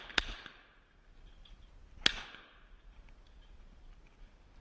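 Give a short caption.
Two shots from a 20-gauge side-by-side shotgun.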